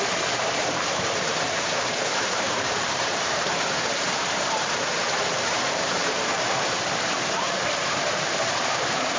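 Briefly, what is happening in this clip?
Steady rushing of running water, with faint voices in the background.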